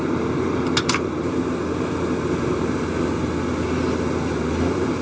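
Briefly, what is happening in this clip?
JCB 3DX backhoe loader's diesel engine running steadily under load as the backhoe arm digs and lifts soil, with a few faint clicks.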